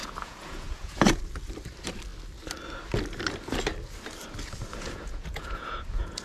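Irregular crunches and knocks of a mountain biker moving over a rough trail, with the sharpest knock about a second in.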